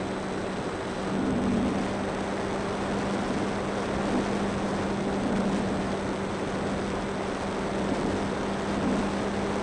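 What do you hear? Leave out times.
Electric motor and propeller of a Multiplex FunCub RC plane in flight, heard from a camera on board: a steady hum at an even pitch over a broad rushing noise.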